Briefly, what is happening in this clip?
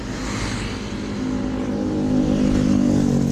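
Road traffic: several motor vehicles pass one after another, their engine noise swelling and fading with each pass.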